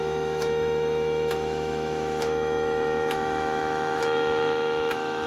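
Mini 3D-printed Thunderbolt 1003 siren running, a steady tone with several overtones. A sharp click comes about every second, as its 12 V solenoids switch.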